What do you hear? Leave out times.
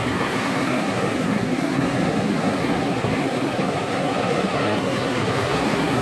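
Ocean surf breaking and washing up on a sandy beach: a steady, even rush of waves.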